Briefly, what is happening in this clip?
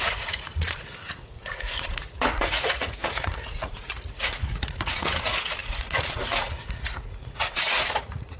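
A small wood fire being built: dry shavings and kindling crackling and snapping as they catch, with sticks and dry conifer twigs rustled and knocked as they are laid onto a metal fire stand. The sharp snaps come irregularly and many times.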